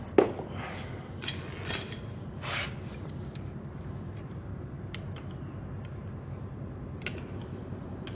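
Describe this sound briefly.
Scattered sharp metallic clicks and clinks of an Allen key and bolts as a DQ500 transfer case is bolted up.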